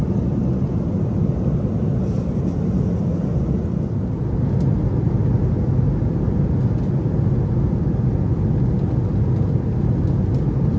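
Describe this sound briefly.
Steady low drone of an Airbus A330-200 airliner cabin in cruise, engine and airflow noise heard from a passenger seat.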